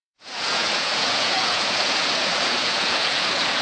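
Floodwater rushing over a shallow rocky ford in a rain-swollen river: a steady, even rush of water that starts about half a second in.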